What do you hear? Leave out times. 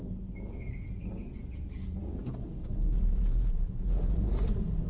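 Turbocharged Audi engine running at low revs while the car creeps forward, heard from inside the car.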